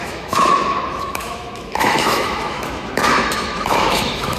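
Pickleball rally: paddles hitting the hard plastic ball back and forth, about six sharp pops half a second to a second apart, each ringing on in a large indoor hall.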